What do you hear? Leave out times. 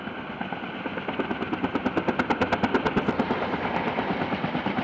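Kaman K-MAX heavy-lift helicopter with intermeshing twin rotors, hovering and manoeuvring overhead with a long line.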